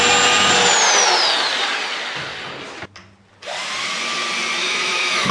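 Corded electric drill boring a pilot hole in hard red thermowood: a steady motor whine that drops in pitch and fades away from about a second in as the drill spins down. After a short break, a cordless drill-driver runs steadily, driving a screw into the pre-drilled hole.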